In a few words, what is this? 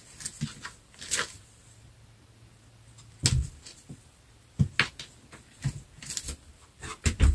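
scuffling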